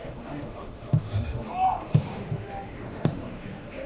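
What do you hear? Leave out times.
Footballs being kicked on a grass pitch: about six sharp thuds at irregular intervals.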